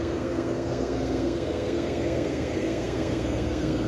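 Intercity coach's diesel engine running steadily as the bus pulls away past close by, a continuous engine drone.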